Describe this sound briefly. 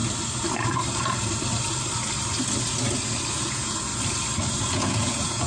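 Kitchen tap running steadily into a sink during dishwashing.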